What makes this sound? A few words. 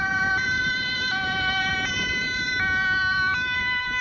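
ambulance siren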